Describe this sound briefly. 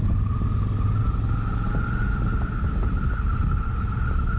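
Honda CRF1100L Africa Twin's parallel-twin engine running while the motorcycle cruises, heard from a camera mounted on the bike under heavy wind rumble.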